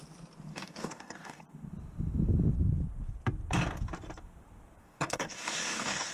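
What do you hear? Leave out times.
Small scrap parts being handled and tossed into buckets while sorting: a series of clinks and clattering knocks.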